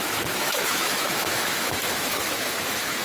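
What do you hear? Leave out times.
Steady rain, an even hiss.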